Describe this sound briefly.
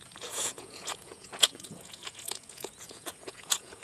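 A person chewing and smacking while eating rice and chicken curry by hand: a steady stream of short, sharp mouth clicks and smacks.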